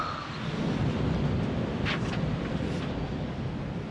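Wind on the microphone: a steady low rumbling buffet with a faint hiss.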